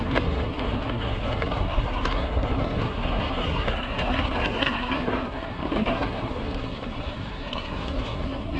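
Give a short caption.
Steady rushing and crackling of a mountain bike riding over rock and loose dirt: tyres crackling on the ground, mixed with wind on the microphone.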